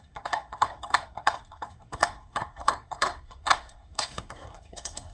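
Hand screwdriver working fasteners out of the Philips IntelliVue MP50 patient monitor's magnesium chassis: a series of sharp metallic clicks and ticks, about three a second.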